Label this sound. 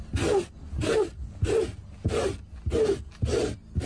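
carpet scrubbing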